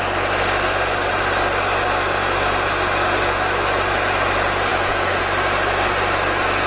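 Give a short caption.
Wood lathe running steadily with a constant motor hum and an even rushing whir while a bottle-stopper blank is sanded on it.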